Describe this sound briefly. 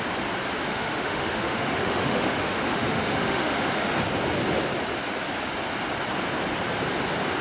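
Ocean surf breaking and washing up a sandy beach: a steady rushing that swells and eases with the waves, with wind buffeting the microphone.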